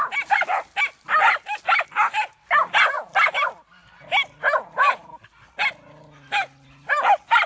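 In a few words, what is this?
dog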